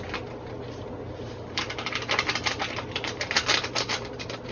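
Rapid dry crackling and clicking, starting about two seconds in and stopping near the end, as a small sachet of shrimp seasoning is handled and emptied over a pot.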